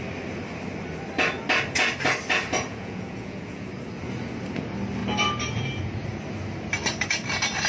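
Stainless-steel exhaust header pipes clinking against each other as they are handled. There is a quick run of clinks about one and a half seconds in, a brief ringing note midway, and another run of clinks near the end.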